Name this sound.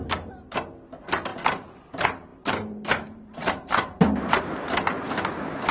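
clacking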